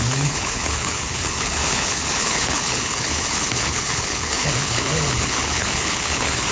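Several sparklers burning together: a steady fizzing hiss with a few faint crackles.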